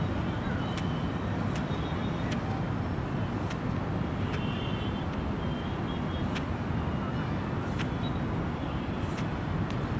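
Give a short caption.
Steady low rumbling outdoor background noise, with scattered faint high chirps and ticks.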